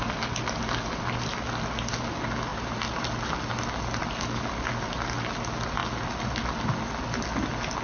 sizzling cooking on stove
Cooking noise. The sizzle of food frying up in a pan.
cook, cooking, fry, frying, kitchen, pan, sizzle, sizzling, stove